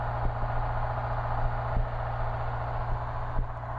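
1959 Cessna 150 taildragger's four-cylinder engine and propeller running steadily at low power, lined up on the runway just before the throttle is opened for the takeoff run.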